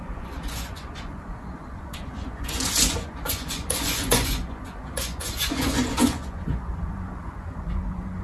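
A Burmese kitten's claws scratching and tapping on a wooden shelf unit as it stretches up and paws at the shelf above: a run of short scratches and taps, loudest in the middle, that stops about six seconds in.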